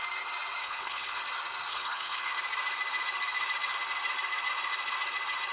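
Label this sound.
model locomotive sound decoder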